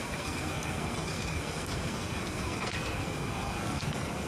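Wind buffeting the microphone in a steady low rumble, with a faint steady high whine and a few short clicks about two and a half and three and a half seconds in.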